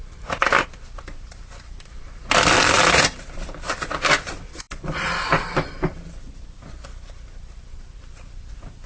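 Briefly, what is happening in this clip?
Tarot cards being shuffled by hand.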